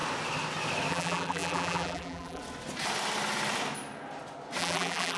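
Airsoft electric rifle firing long full-auto bursts, three in a row: a rapid mechanical rattle with short pauses between bursts.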